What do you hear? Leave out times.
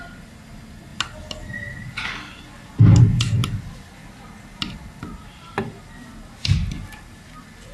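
Handling noise: scattered knocks, clicks and taps as tweeter housings, connectors and wiring are moved about by hand.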